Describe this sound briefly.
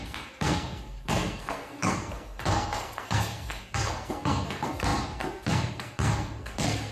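A basketball dribbled steadily on a hard tiled floor.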